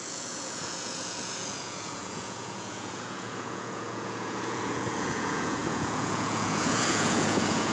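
Road traffic noise, a steady rushing that grows louder toward the end as a vehicle approaches.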